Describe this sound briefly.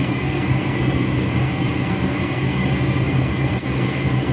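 Goodman gas furnace's draft inducer motor running with a steady hum after a call for heat. This is the pre-purge stage of the ignition sequence, before the hot surface igniter is energized.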